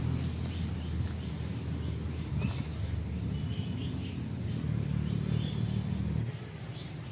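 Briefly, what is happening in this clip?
Small birds chirping now and then over a steady low rumble outdoors.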